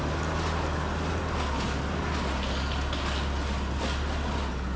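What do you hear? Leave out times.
UAZ off-road vehicle's engine running under load while driving and towing a broken tracked ATV on a strap.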